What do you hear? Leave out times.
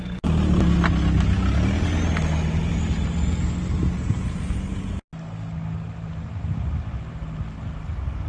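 A small Volkswagen pickup's engine running at low speed as it slowly tows a light trailer.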